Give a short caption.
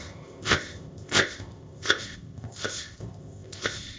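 Kitchen knife dicing an onion on a wooden cutting board.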